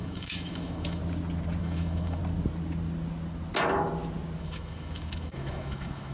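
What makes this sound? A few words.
scissors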